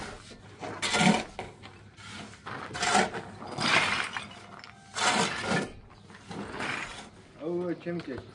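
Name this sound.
clattering objects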